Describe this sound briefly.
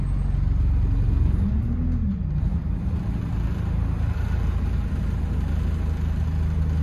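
Single-deck bus's drivetrain heard from inside the passenger saloon while driving.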